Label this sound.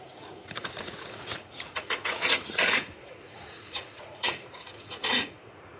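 cutlery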